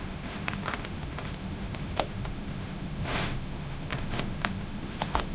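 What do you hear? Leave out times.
Pages of a thick collaged paper journal being turned and handled.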